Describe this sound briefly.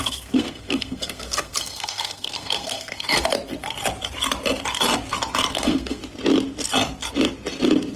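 Close-miked crunching of hard ice being chewed.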